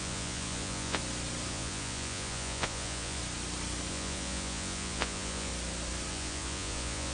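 Steady hiss and electrical mains hum, broken by a sharp click every two seconds or so: the empty noise floor of a silent film's transfer.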